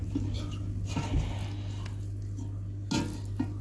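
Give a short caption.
Cat eating cooked chicken from a stainless steel bowl, with soft handling of the meat and a few sharp clinks against the bowl.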